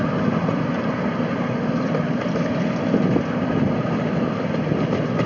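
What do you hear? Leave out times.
A 7.25-inch gauge diesel miniature locomotive running steadily as it hauls the train, heard from a riding car, with wheels clicking over the rail joints now and then.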